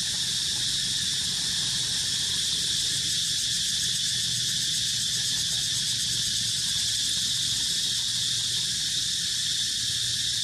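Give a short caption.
Steady, high-pitched chorus of insects buzzing without a break, over a faint low outdoor rumble.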